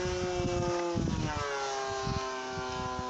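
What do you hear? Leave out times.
Radio-controlled P-51 Mustang model airplane's motor droning steadily overhead on its landing approach.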